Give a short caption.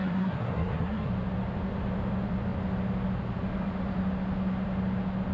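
Engine machinery running with a steady low drone and constant hum over a wash of noise.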